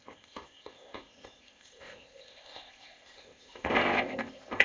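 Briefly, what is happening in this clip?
Small wooden boat and its paddle knocking and scraping against a wooden floating raft house as the boat comes alongside.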